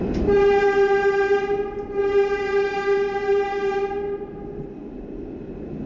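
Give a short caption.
An R160 subway car running through a tunnel, heard from inside the car as a steady rumble.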